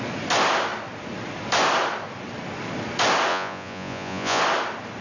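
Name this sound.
pistol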